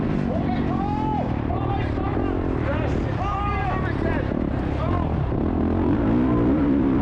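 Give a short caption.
MXGP 450cc four-stroke motocross bike's engine revving hard under race load, its pitch rising and falling over and over through throttle and gear changes, with rushing wind and dirt noise on a helmet-mounted camera.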